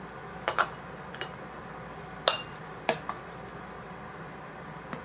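A few sharp clinks and knocks of a ladle and canning funnel against glass canning jars and a pot, one with a brief glassy ring, over a low steady hiss.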